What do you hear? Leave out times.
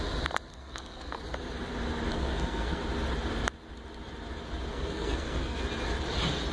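CSX diesel locomotives rumbling steadily as they pull a freight train slowly past, wheels rolling on the rails.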